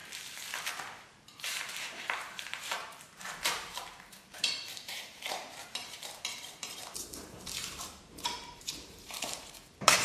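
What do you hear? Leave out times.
A small metal tool picking and scraping polystyrene foam out of a cast concrete stove: irregular clicks and scrapes of metal on concrete and on the steel grate bars.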